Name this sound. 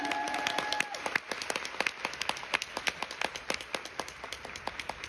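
audience applause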